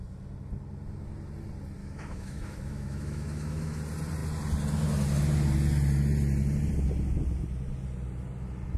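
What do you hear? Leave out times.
Engines of 4x4 off-road vehicles running as they drive along a dirt track toward the microphone.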